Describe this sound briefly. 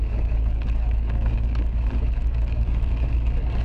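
Car driving on a rain-wet road, heard from inside the cabin: a steady low rumble of engine and road noise under an even hiss of tyres on the wet surface.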